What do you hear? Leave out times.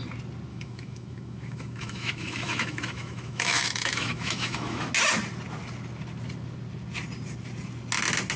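Gloved hands working plastic split-loom tubing around rubber transmission cooler hoses: scattered rustles and clicks, with a few short, sharp bursts of plastic noise.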